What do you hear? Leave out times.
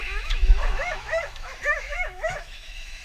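Hunting dogs whining and yipping in a rapid, overlapping series of short rising-and-falling cries.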